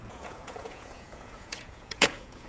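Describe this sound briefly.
Skateboard rolling on concrete with the sharp clacks of the board and wheels hitting the ground.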